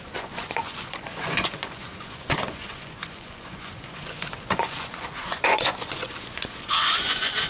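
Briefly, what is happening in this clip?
Scattered metallic clinks and knocks of tools working on a car's rear stabiliser link.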